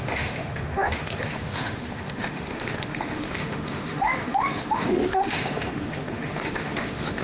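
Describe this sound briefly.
A litter of three-week-old puppies lapping and smacking at wet oats and goat yoghurt in plastic bowls: a busy, irregular patter of small licks and slurps from several mouths at once.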